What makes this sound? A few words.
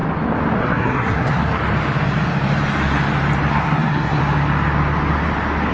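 diesel locomotive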